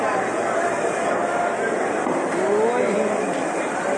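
Crowd of shoppers and stallholders chattering at once in a busy covered market hall, with a single sharp knock a little past halfway.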